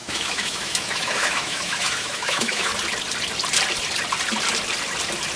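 A stream of water pouring from a pipe and splashing into a water-filled stone basin, a steady splashing trickle with many small drips and plops. It starts suddenly about a third of a second in.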